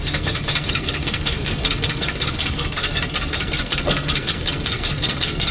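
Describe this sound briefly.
Homemade soda-can Stirling engine running, its wire crankshaft and CD flywheel turning with a fast, even ticking rattle over a low rumble.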